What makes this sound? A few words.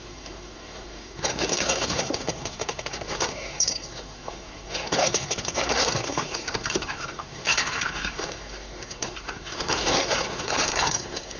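rat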